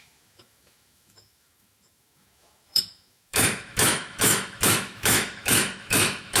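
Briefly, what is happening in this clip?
Hammer blows on a steel mandrel disc, driving a new outer bearing race into a Nuffield tractor's 5-stud front wheel hub.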